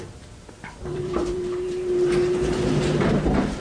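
Elevator cab's single-speed sliding doors moving, the door operator motor giving a steady hum. The hum stops just after the start, comes back about a second in, and grows louder in the last second.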